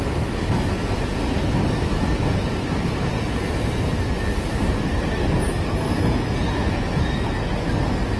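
Southeastern electric multiple unit moving slowly along the platform, a steady rumble of wheels on the rails with faint high wheel squeal. A brief sharp click comes right at the start.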